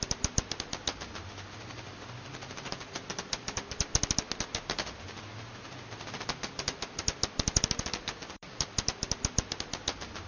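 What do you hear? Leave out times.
Recorded calls of a black house bat (검은집박쥐).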